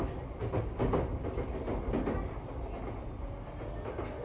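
Sotetsu 12000 series electric train running, heard from inside motor car MoHa 12501: a steady low rumble with irregular clacks of the wheels over rail joints. A steady tone comes in about three and a half seconds in.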